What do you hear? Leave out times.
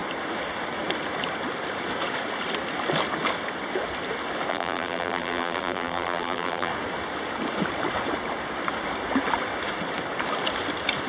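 Fast river water rushing over a shallow riffle around a kayak's bow, a steady rush with brief splashes now and then.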